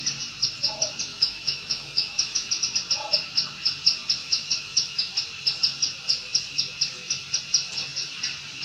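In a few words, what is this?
cricket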